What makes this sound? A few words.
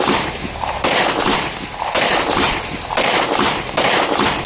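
pistol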